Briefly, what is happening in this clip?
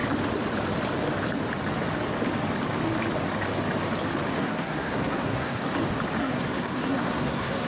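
Steady rain falling on wet paving and other outdoor surfaces.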